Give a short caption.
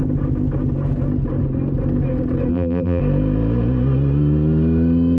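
Two-rotor Mazda 13B Renesis rotary engine of a Pro Formula Mazda race car pulling under throttle.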